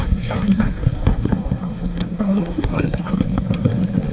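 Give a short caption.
Underwater sound.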